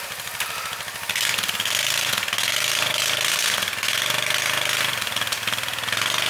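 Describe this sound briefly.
ATV engines running and revving on a snowy trail, the pitch rising and falling with the throttle.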